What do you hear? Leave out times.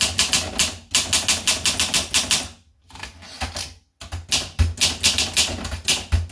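Olympia SM2 manual portable typewriter being typed on fast, its keys and typebars striking in quick runs of sharp clicks broken by short pauses.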